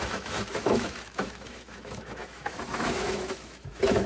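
Handling noises: rustling with a few light knocks, the sharpest about a second in.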